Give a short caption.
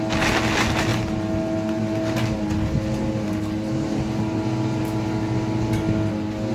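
Electric pet hair clippers running with a steady hum.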